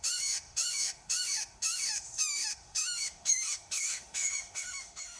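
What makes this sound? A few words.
hawk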